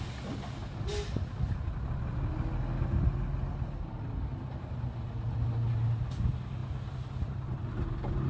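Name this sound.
diesel engine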